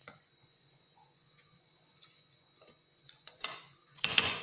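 A steel spoon clinking and scraping inside a stainless-steel mixer-grinder jar of coarse ground powder: a few faint clicks, then a louder scrape near the end.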